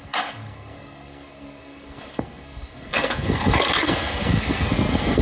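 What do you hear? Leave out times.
A farrier's driving hammer tapping horseshoe nails through a steel shoe and leather wedge pad into a horse's hoof wall: sharp, ringing taps in quick runs of two to six, with short pauses between nails.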